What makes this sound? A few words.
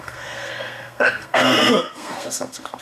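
cough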